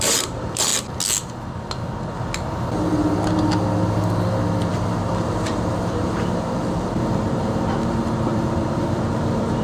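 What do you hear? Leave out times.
T15 torx screwdriver working a screw out of a plastic air cleaner cover.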